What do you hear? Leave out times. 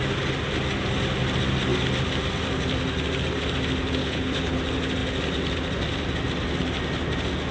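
John Deere self-propelled forage harvester working under load, chopping maize and blowing the chopped crop into a silage trailer, with a Claas tractor running alongside. A loud, steady machine drone with a constant hum.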